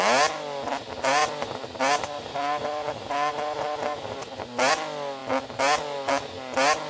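BMW E46 M3's S54 straight-six heard close at the exhaust tips, revved in a run of about eight short, sharp throttle blips, each climbing and dropping straight back to a steady idle between them.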